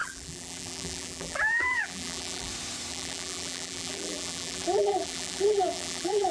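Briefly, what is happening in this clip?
A baby squealing and babbling in short arching cries.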